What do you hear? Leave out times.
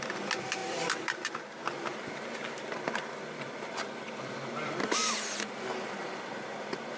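Reassembling an LCD monitor's plastic case: the back cover is knocked and clicked into place.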